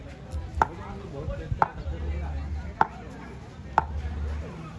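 Four sharp taps about a second apart, over a low rumble.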